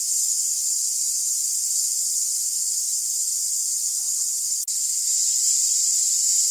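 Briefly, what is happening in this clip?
Cicadas calling: a loud, steady, high-pitched buzz with no breaks.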